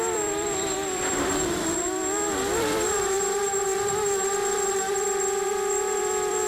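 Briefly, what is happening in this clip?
Electric motors and propellers of an FPV model aircraft, heard close from its onboard camera.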